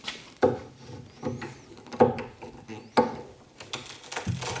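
A hand tool knocking and clicking against the wooden cabinet frame: about five sharp knocks at uneven intervals, the loudest about two and three seconds in.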